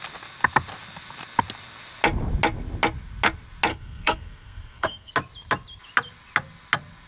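Hammer blows on a log, each with a short metallic ring. A few scattered light knocks come first, then a steady run of strikes begins about a third of the way in, at two to three a second and getting a little quicker later on.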